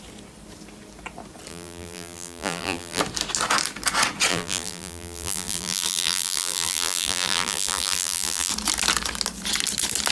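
A trading-card pack's plastic wrapper being torn open and crinkled in the hands. The crackling starts about two and a half seconds in and is loudest around the middle.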